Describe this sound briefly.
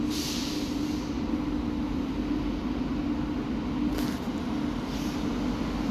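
WAG-9 electric locomotive drawing a freight train slowly towards the listener: a steady electric hum over a low rumble, with a few short hisses.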